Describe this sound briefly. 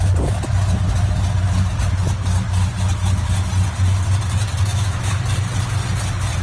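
Dodge R/T's V8 idling steadily with a low, even exhaust note.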